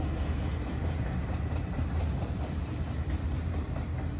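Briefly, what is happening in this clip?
Freight train cars (tank cars, covered hoppers and autoracks) rolling past on the rails.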